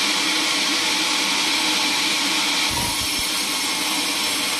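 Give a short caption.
Band sawmill running, its blade cutting through a teak log: a steady whine with several tones over a strong hiss.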